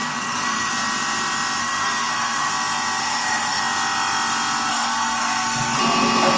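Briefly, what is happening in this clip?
Water pump of a Londinium R lever espresso machine running steadily as it fills the empty boiler for the first time.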